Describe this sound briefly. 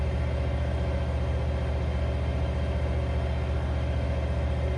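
A motor runs steadily with a low hum.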